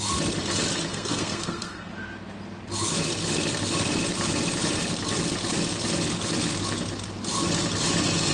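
Sewing machine running as a fabric strip is stitched onto a blouse piece. It runs for about two seconds, eases off briefly, then runs louder and steadier from about three seconds in.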